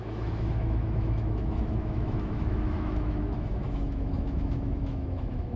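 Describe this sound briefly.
Scania OmniCity single-deck bus on the move, heard from inside the passenger saloon: the diesel engine and driveline running with road noise.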